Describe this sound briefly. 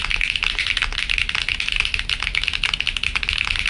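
Typing on a Sneakbox AVA mechanical keyboard with lubed, filmed Tecsee Neapolitan tactile switches on a POM plate, with Drop DCX keycaps. A fast steady run of keystrokes gives way to shorter bursts of typing with pauses.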